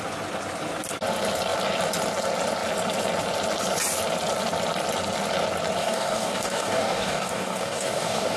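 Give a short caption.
Water boiling in a metal pot over a wood fire: a steady bubbling hiss.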